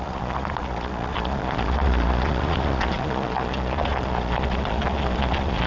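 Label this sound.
truck engine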